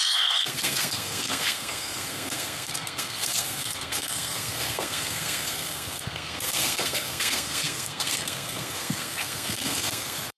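800-grit sandpaper rubbed by hand over a painted alloy wheel rim, a rasping rub that stops under a second in; then only a faint steady hiss with a few soft ticks.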